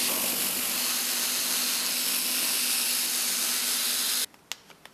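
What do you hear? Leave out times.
Bench-mounted wire brush wheel running, its motor humming steadily while an old steel bicycle pedal is pressed against the spinning wire to scrub off rust and grime.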